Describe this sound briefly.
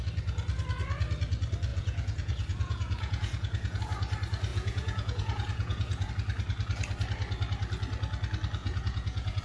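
A small engine running steadily: a low drone with a fast, even throb.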